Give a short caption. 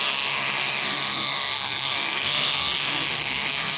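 Electric beard trimmer with a guard fitted, buzzing steadily as it cuts through a beard along the chin and neck.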